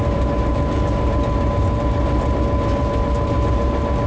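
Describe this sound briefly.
Diesel locomotive engine running steadily under way, heard from inside the cab.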